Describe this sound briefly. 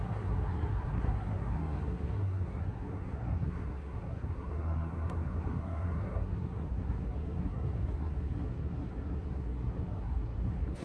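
Steady road and tyre noise heard inside a car cabin at freeway speed.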